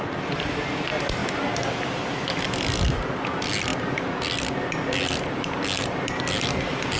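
Ratcheting torque wrench clicking in short, irregular runs as the cam gear and crank gear bolts are tightened to 15 foot-pounds, the first pass of the gear bolts' torque sequence.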